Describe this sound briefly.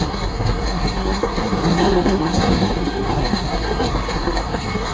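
A freight train's tank cars roll past with wheels clacking on the rail joints, over a railroad crossing bell ringing steadily.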